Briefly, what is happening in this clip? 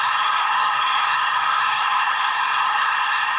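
Flatbed tow truck's winch running with a steady high whine as it pulls a car up the bed.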